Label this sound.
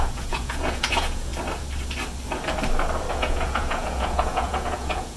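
cat toy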